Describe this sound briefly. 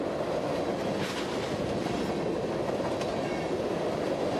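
Loud, steady rumble of a freight train's covered hoppers and tank cars rolling past at speed, wheels clicking over the rail joints.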